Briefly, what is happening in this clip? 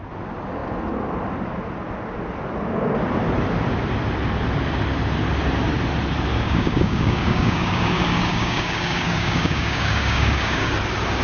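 Diesel double-decker bus engines running as the buses pull away and drive close past, with traffic noise.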